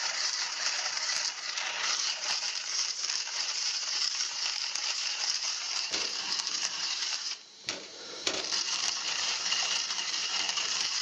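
Hand-cranked coffee mill grinding coffee beans: a continuous crunching rattle of beans being cracked, broken by a brief pause about seven seconds in before the grinding resumes.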